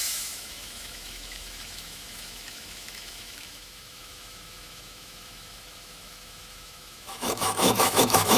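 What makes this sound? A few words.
scrubbing brush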